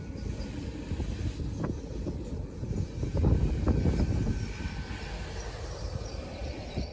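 Great Western Railway Class 800/802 intercity train rolling slowly past alongside the platform: a steady low rumble of running gear and underfloor engines, with a few wheel clacks over rail joints. A thin high wheel or brake squeal starts near the end.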